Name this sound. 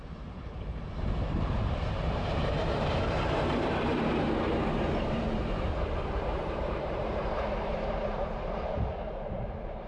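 locomotive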